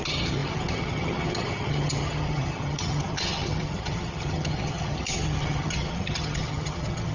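A handful of faint, short clicks and light knocks as a small plastic 12-volt solenoid valve and a screwdriver are handled, over a low steady hum.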